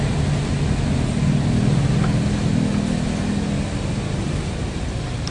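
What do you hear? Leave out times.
A steady low engine-like hum in the background.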